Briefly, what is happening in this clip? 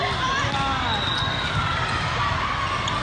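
Indoor volleyball rally in a large gym.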